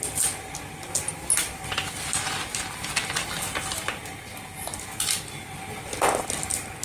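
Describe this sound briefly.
Irregular crinkling and clicking as slate pencil sticks and a crinkled aluminium foil tray are handled.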